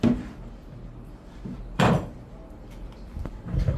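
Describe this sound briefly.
Knife chopping raw chicken on a cutting board: irregular sharp chops and knocks, some in quick groups, with pauses between.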